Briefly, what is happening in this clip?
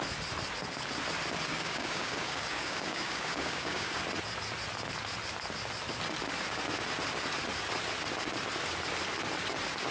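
Steady rain falling on foliage, a dense hiss full of small patters and drips, with a thin steady high tone above it. A few short gliding calls sound.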